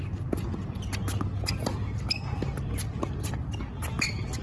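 Tennis balls being hit with racquets in a baseline rally on a hard court: sharp pops of ball on strings, loudest about two seconds in and just before the end, with fainter hits and bounces between. Short sneaker squeaks on the court surface come twice as the player moves.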